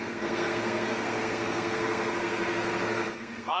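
Steady mechanical hum with several held tones, cutting off abruptly a little over three seconds in.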